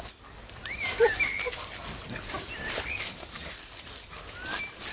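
Puppies play-fighting on loose gravel: paws scrabbling and crunching the stones, with several short high-pitched squeals.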